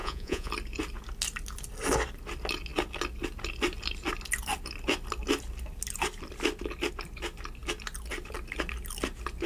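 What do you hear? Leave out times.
Close-miked chewing of boiled shrimp: a steady stream of small wet smacks, clicks and soft crunches from the mouth.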